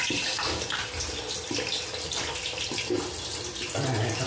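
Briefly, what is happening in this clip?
Milkfish slices frying in hot oil in a covered pan: a steady sizzle, with scattered knocks and clinks as the aluminium lid is set on and the stovetop is handled.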